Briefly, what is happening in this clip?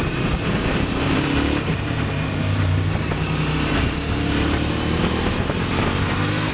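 Yamaha motorcycle engine heard from the rider's seat while riding a twisty road, its pitch rising and falling again and again as it accelerates out of and slows into bends, with steady wind noise over it.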